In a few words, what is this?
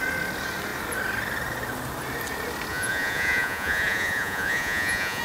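animal call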